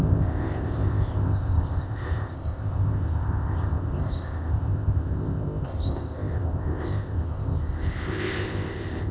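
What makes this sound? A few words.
bird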